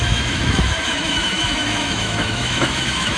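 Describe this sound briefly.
Battery-powered ride-on toy jeep driving, its hard plastic wheels rumbling and clattering over concrete.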